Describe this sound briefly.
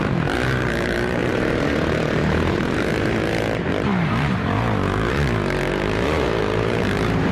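Off-road racing ATV engines revving hard, their pitch rising and falling with the throttle.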